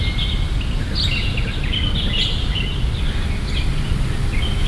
仁德公園, Zhongli Dist., Taoyuan City - in the Park
in the Park, Birds sound, Traffic sound, Binaural recordings, Sony PCM D100+ Soundman OKM II
Taoyuan City, Taiwan, 29 November, 08:20